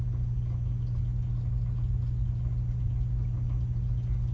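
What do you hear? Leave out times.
Stampin' Blends alcohol marker nib scratching and tapping lightly on cardstock while colouring, in faint irregular strokes, over a steady low hum.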